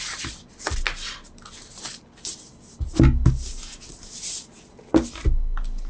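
Paper and card rustling as an album photo book's pages and cover are flipped and handled, with two dull thumps, one about halfway through and one near the end, as the book and its cover are laid down on a desk.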